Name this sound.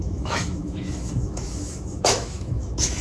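mixing bowl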